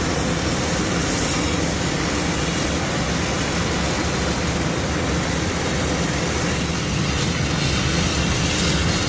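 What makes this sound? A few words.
combine harvester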